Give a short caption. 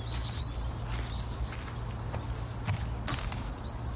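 Footsteps on a dirt forest path, with small birds chirping high and repeatedly over a steady low hum.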